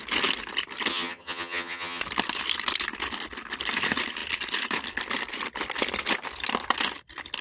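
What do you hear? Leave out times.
Plastic lipstick and lip gloss tubes and makeup compacts clattering against each other as a hand rummages through a crowded drawer: a dense run of small clicks and rustles with a few brief pauses.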